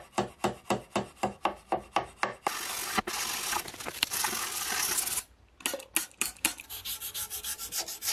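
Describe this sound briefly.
Hand sanding of a US Model 1917 bayonet's steel blade and crossguard with an abrasive block and pad.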